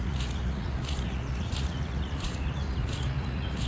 Friedhof Columbiadamm, Berlin - irrigation system
Friedhof Columbiadamm cemetery, irrigation system, distant morming rush hour traffic noise
(SD702, S502 ORTF)
Berlin, Germany